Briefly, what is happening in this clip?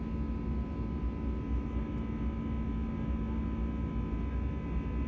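Jet airliner's turbofan engines heard from inside the passenger cabin in flight: a steady, even engine noise with several constant whining tones over it.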